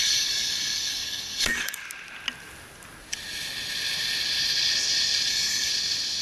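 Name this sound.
firecracker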